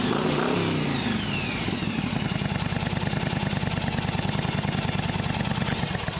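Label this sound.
motorcycle engine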